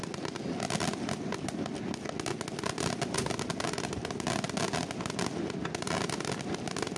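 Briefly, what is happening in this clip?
Daytime fireworks barrage: a dense, unbroken stream of rapid bangs and crackles with no pauses.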